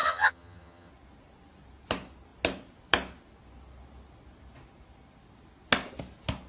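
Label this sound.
hand slaps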